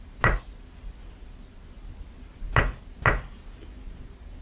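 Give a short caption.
Tok sen wooden mallet (khon) striking a wooden peg (lim) held against the back in double hits.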